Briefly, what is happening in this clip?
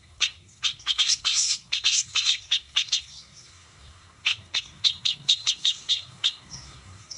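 A mix of Indonesian songbirds (cililin, cucak cungkok, kapas tembak and cucak jenggot) calling in a stream of sharp, high chirps and short rapid trills.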